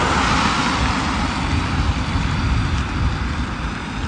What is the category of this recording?
Sound effects > Vehicles